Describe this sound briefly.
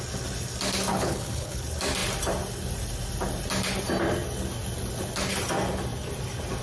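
Mountain bike drivetrain being cycled through its gears: the cranks turned by hand keep the chain and freewheel running.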